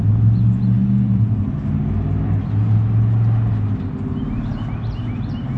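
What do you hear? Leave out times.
Engines of passing vehicles on the road alongside.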